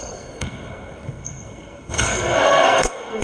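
Gym crowd noise swells just past halfway. It is followed by two sharp basketball bounces on a hardwood court, the first one loud.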